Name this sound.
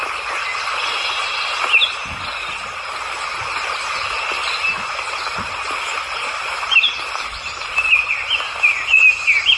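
bird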